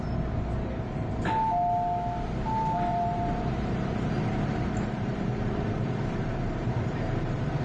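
Steady rumble and hum inside an MTR Island Line M-Train carriage. About one and a half seconds in there is a sharp click, then a two-note falling chime that sounds twice over the train's speakers.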